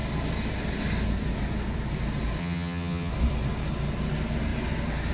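Car engine idling, a steady low hum heard from inside the cabin, with one brief knock about three seconds in.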